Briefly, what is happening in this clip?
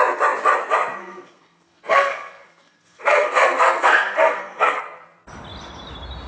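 A dog barking in rapid runs.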